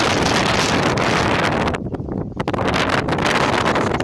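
Wind buffeting a handheld camera's microphone with a loud, steady rumble, easing briefly about two seconds in before picking up again.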